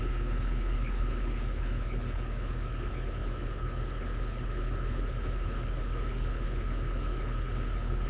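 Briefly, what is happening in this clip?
Outdoor air-conditioning condenser unit running with a steady low hum and a thin steady whine.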